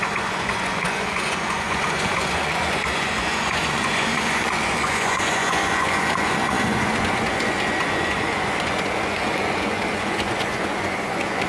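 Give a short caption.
Model trains running past on a layout.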